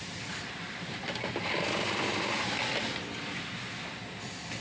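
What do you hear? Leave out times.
Industrial button-sewing machine running short stitching cycles.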